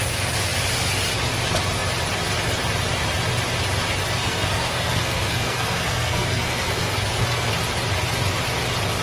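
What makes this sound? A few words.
frying food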